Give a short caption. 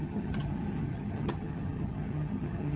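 CAT 320D hydraulic excavator's six-cylinder diesel engine running steadily as the machine travels on its crawler tracks, a loud low rumble with a few short clicks.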